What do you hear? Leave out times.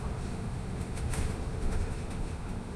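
Inside a trolleybus cabin on the move: a steady rumble from the tyres and running gear.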